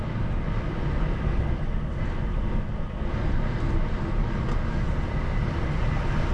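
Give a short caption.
Lorry's diesel engine running as the truck drives, heard from inside the cab: a steady low rumble with road noise.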